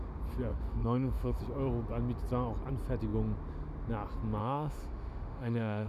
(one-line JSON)
{"title": "Berlin, Wedding, Prinzenallee", "date": "2011-03-27 16:50:00", "description": "Standing in front of some shops, describing them.", "latitude": "52.56", "longitude": "13.39", "altitude": "42", "timezone": "Europe/Berlin"}